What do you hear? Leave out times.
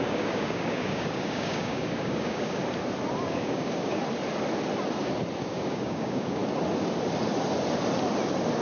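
Ocean surf breaking and washing onto the shore in a steady roar of noise.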